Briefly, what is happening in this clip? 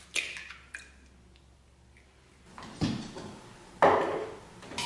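Scattered light knocks and clinks of kitchen handling: a glass jar, ceramic bowls and utensils set down and touched, several with a short ring.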